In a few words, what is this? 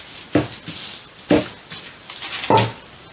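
glue stick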